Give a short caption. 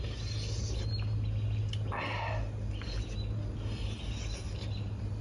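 Metal spoon clinking and scraping against a ceramic plate while eating: scattered sharp clinks over a steady low hum.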